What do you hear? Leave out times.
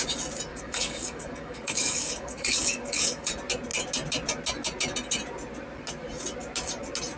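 Sharp snapping sparks from a home-made capacitor welder, charged by a 30 V power supply, as its positive lead is dabbed again and again on grounded sheet metal.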